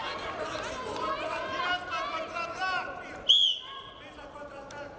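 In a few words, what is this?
whistle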